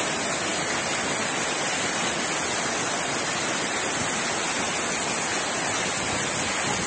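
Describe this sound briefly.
Heavy rain falling in a steady hiss, with sheets of water pouring off a roof edge.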